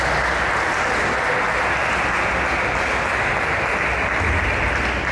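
Spectators applauding, a steady dense clapping.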